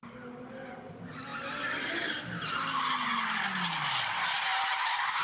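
A car's engine revs and falls in pitch. Then its tyres screech loudly for about three seconds as it skids, and the screech stops sharply near the end.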